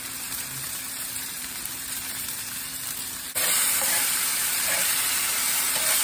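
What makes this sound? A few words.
frying vegetables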